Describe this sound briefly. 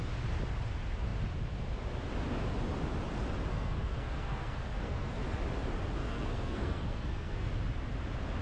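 Sea surf washing on the shore, with wind buffeting the microphone as a steady low rumble.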